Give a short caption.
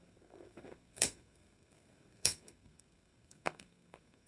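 Diagonal cutters snipping and prying at the crimped metal top of the keg's inner canister.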